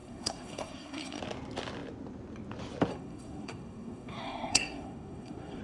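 A metal spoon clinking and scraping against a plate while scooping green beans: a few sharp clinks, the loudest about four and a half seconds in, with soft eating sounds between.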